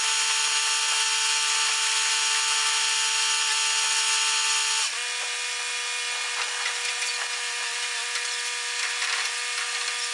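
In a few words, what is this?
engine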